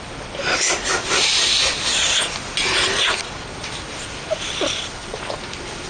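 Chinchilla Silver Persian cat sniffing and snuffling right at the microphone: a run of breathy puffs with a few clicks for about three seconds, then only faint sounds.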